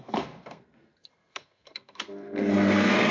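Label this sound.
stand mixer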